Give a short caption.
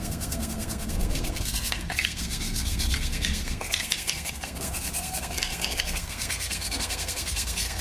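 Bristle brush scrubbing wet toy truck parts in a plastic tub, in quick repeated rubbing strokes.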